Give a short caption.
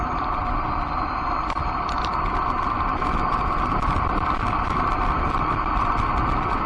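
Steady rush of wind and road rumble on a ride-mounted camera's microphone while riding along a street.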